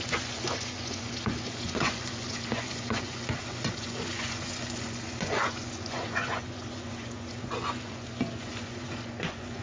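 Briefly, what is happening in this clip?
Scrambled eggs with ham and corn tortillas sizzling in a frying pan while a metal slotted spatula stirs and scrapes them. The spatula knocks sharply against the pan many times.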